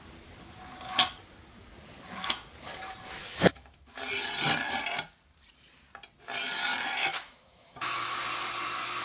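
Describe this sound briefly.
Pencil scratching and a small steel square tapping and rubbing against a split birch log, with a few sharp taps.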